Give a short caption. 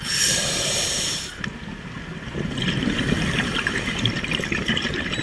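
Scuba diver breathing through a regulator.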